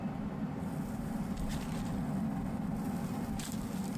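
Steady low hum of a Traeger wood pellet grill running, its fan blowing, with a few light clicks as wooden skewers of salmon are set down on the hot grate.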